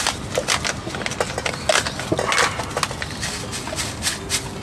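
Irregular light clicks and knocks of tableware and utensils being handled during a meal.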